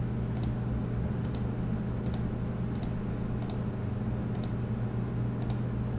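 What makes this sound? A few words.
computer keyboard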